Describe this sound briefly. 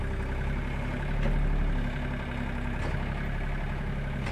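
John Deere compact diesel tractor engine running steadily while it works its front loader in snow.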